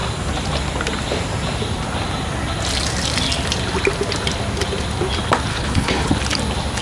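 Muddy water sloshing and trickling in a dug hole, growing livelier about three seconds in, with a few sharp clicks or splashes, the loudest about five and a half seconds in.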